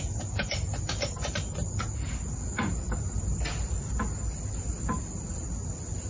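A steady high-pitched insect buzz, with sharp clicks and taps from hand work on the rear air strut's top mounting: several quick ones in the first second and a half, then a few spaced ones.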